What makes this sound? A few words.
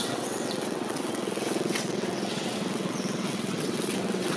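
vehicle engine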